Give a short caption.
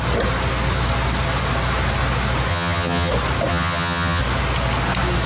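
Steady low hum with a handful of sharp clicks and taps scattered through it.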